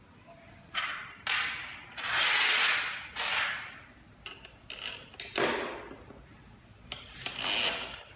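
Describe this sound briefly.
Irregular clicks, knocks and scraping of fingerprint door lock parts being handled and fitted.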